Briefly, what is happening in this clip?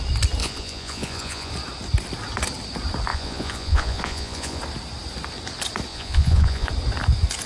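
Footsteps of heeled sandals clicking irregularly on a woodland path, over a steady high insect drone.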